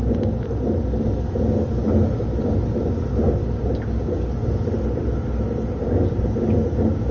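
Underwater treadmill running with a dog walking on its submerged belt: a steady low rumble of the treadmill motor and moving water.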